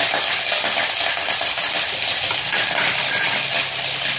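Onion and smoked beef frying in butter in a frying pan on a portable gas stove, a steady sizzle with scattered small clicks and clinks.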